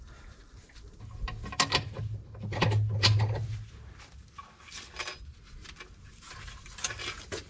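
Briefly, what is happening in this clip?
Hand tools working on a tractor's lift-arm stabilizer: scattered metal clinks and knocks, and a socket ratchet tightening its bolts. A low hum comes and goes beneath them.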